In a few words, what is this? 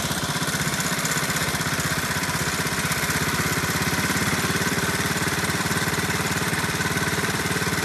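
engine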